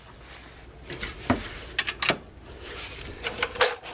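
A handful of sharp, scattered clicks and knocks from hand tools on steel suspension parts as a tight bolt is worked loose.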